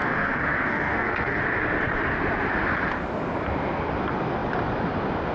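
Steady rush of a stream's waterfall, with a few faint clicks over it; the rush softens a little about three seconds in.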